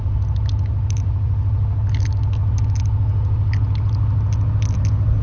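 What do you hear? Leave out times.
Freshwater pearls clicking against each other in a cupped hand as they are picked out of an opened mussel.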